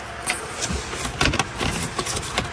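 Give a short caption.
Clicks, knocks and rattles of hand tools and plastic trim panels being worked loose around a car's lower dashboard, by the pedal box.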